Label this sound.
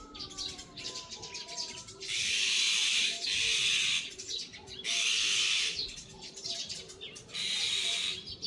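magpie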